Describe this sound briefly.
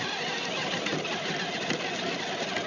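Traxxas radio-controlled truck's motor and drivetrain running steadily as it drives, heard from a camera riding on the truck itself.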